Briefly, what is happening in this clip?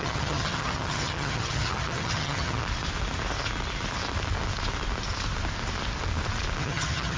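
Heavy rain falling steadily: a dense patter of many drops over a constant low rumble.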